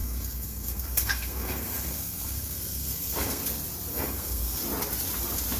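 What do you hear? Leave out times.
Maple-glazed salmon fillets sizzling on a gas barbecue grill, a steady hiss over a low steady rumble, with a few light clicks and knocks scattered through.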